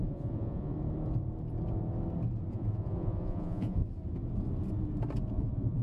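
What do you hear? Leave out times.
BMW F30 330i's turbocharged four-cylinder engine heard from inside the cabin under hard driving, its note rising and falling in pitch.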